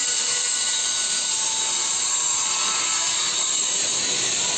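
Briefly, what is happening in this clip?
Power tools grinding and cutting stone: a loud, steady high-pitched hiss and whine, with faint tones that shift up and down.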